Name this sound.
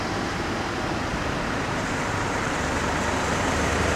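road traffic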